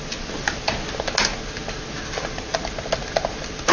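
Typing on a computer keyboard: a faint, irregular run of key clicks, with one sharper keystroke about a third of the way in and another near the end.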